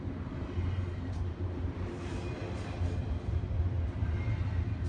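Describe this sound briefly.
Double-stack intermodal freight cars rolling past at speed.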